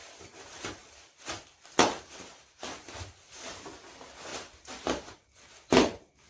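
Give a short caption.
Plastic wrapping crinkling and a cardboard box rustling as a part is unpacked by hand, with irregular knocks and thuds, the loudest a few sharp ones scattered through.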